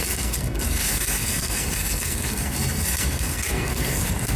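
Thin plastic packaging crinkling and rustling as a small pump part is unwrapped by hand, with two sharper crackles about half a second apart a little past the middle.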